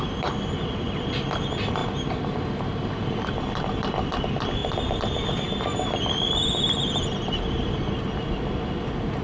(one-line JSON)
{"title": "United States Minor Outlying Islands - Laysan albatross dancing ...", "date": "1997-12-25 11:00:00", "description": "Sand Island ... Midway Atoll ... laysan albatross dancing ... Sony ECM 959 one point stereo mic to Sony Minidisk ... background noise ...", "latitude": "28.22", "longitude": "-177.38", "altitude": "9", "timezone": "Pacific/Midway"}